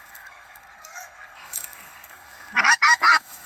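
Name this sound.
goose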